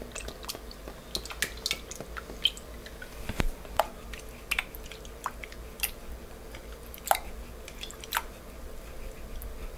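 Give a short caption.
Close-up kitchen prep sounds of raw chicken tenders being handled in a glass bowl and milk poured over them from a carton. It comes as a scattered run of small wet clicks and taps.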